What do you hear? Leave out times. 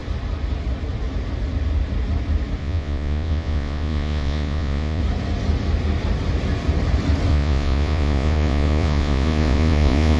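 The two-stroke V16 EMD diesel engine of heritage locomotive 42105 running under power as the train approaches and draws alongside, growing steadily louder, with a strong deep thrum.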